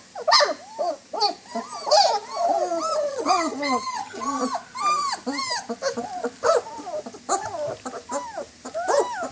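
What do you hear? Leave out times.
Several 19-day-old German Shepherd puppies whining and whimpering for their mother.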